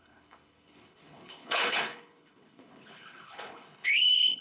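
Metal clunks and rattles as the sissy bar is worked onto the motorcycle's docking hardware, loudest about two seconds in, then a short squeal near the end that rises in pitch and holds.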